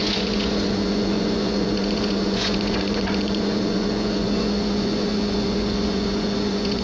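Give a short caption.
A steady low electrical hum, with a few faint clicks and taps.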